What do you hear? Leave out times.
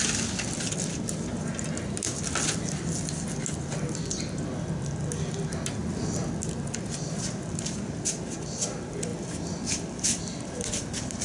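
Wood fire burning in a metal drum stove, crackling and popping irregularly over a steady low background.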